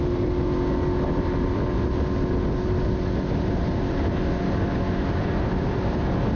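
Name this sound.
motorboat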